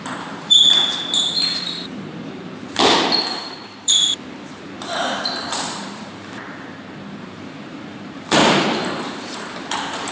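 Table tennis ball being struck back and forth: sharp clicks of bat and table hits, each with a short high ping, in groups of rapid strokes with the loudest hits about a third of the way in and again past the two-thirds mark. The hits echo in the sports hall.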